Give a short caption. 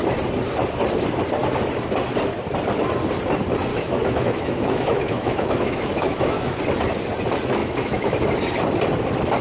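A moving passenger train heard from aboard.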